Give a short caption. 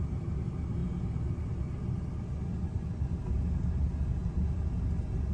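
Steady low rumble of a car's engine and road noise heard from inside the cabin while the car creeps along in heavy traffic.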